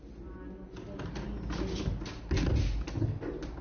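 An apartment door's lock and latch being worked from outside: a few light clicks, then a louder thump about two-thirds of the way through as the door is unlocked and opened.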